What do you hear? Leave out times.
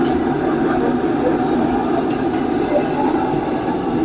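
Steady din of a busy kebab restaurant: a constant low rumble with indistinct voices and a few light clinks.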